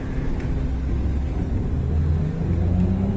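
Belkommunmash BKM 321 trolleybus riding, heard from inside the cabin: a steady low rumble, with the electric traction motor's whine rising in pitch from about halfway through as the trolleybus accelerates.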